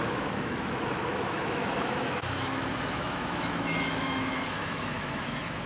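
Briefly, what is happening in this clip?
Tour buses and a car going by on a road: steady engine and tyre noise from passing vehicles.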